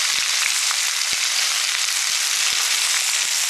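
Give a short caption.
Sliced cucumber and carrot frying in hot oil in a carbon steel wok.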